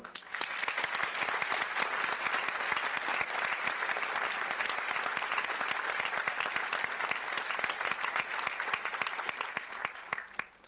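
Theatre audience applauding as the orchestra's last chord dies away. The clapping fades out near the end.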